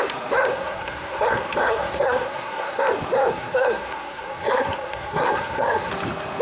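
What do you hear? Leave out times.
German Shepherd dog barking repeatedly, short barks in quick runs of two or three.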